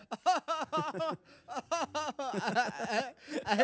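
A man laughing hard into a handheld microphone: a long run of short "ha" pulses, with a brief pause about one and a half seconds in.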